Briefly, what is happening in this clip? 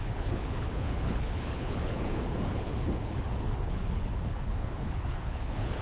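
Ocean surf washing onto the beach.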